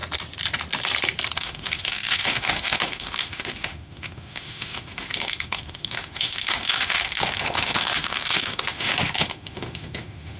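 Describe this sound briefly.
Plastic and foil wrappers crinkling and tearing as a Magic: The Gathering collector booster box is opened and a foil booster pack is torn open.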